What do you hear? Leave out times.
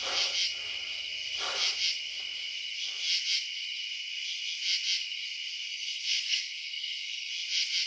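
Night insect chorus.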